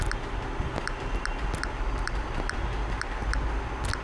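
Key-press clicks of a smartphone's on-screen number keypad as a phone number is typed in: about a dozen short ticks at an uneven typing pace, over a low steady hum.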